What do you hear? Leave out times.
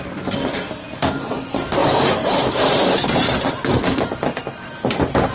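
Irregular clicks, knocks and rattles of a stand fan's wire guards and parts being handled.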